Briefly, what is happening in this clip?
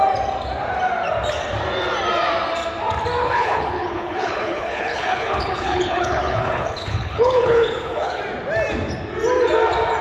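Basketball dribbled and bouncing on a hardwood gym floor, mixed with players' and spectators' voices calling out, all echoing in a large gymnasium.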